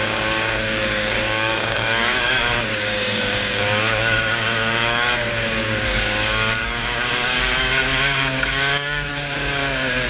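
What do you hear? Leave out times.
Go-kart engine running hard at racing speed, its pitch rising and falling over and over as the throttle is opened and closed through the corners, with a steady rush of wind over the microphone.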